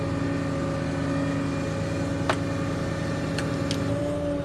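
The truck's 6.4-litre Power Stroke diesel running with the PTO engaged, a steady whine from the PTO-driven crane pump held over the engine while the service crane is worked from its pendant control. The whine dips in pitch near the end. There are a few sharp clicks, one about two seconds in and one just before the end.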